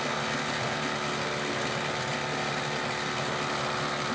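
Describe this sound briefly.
15 hp Johnson two-stroke outboard running in a water test tank, its propeller churning the water.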